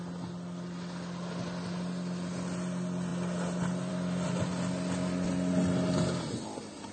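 Outboard motor of a small fibreglass fishing boat running steadily and growing louder as the boat comes in to the beach, then cut off near the end as the boat reaches the shore. Surf washes beneath it.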